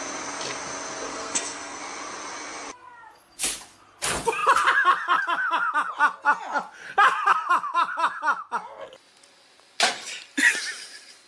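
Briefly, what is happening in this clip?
A countertop blender's motor runs with a steady, unchanging hum.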